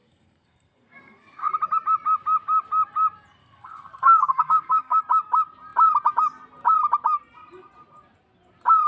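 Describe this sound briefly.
Zebra dove (perkutut) cooing.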